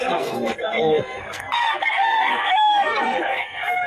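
A rooster crowing once, a drawn-out call about two seconds in, with men talking around it.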